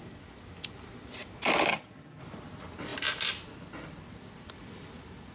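Small snap-fit plastic parts of a Super Minipla Voltron figure's green lion clicking and clattering as they are handled and pulled apart. There is a single click about half a second in, a louder short clatter about one and a half seconds in and another about three seconds in.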